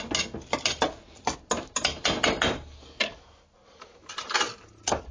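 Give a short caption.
Wooden spatula stirring and tossing chopped broccoli in a stainless steel bowl.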